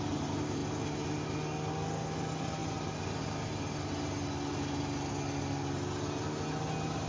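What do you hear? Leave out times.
Snowmobile engine running while being ridden, its pitch rising and falling gently with the throttle.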